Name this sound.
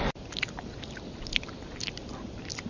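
insects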